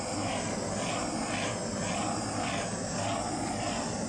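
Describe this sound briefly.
Handheld butane torch burning with a steady hiss as it is passed over wet acrylic pour paint.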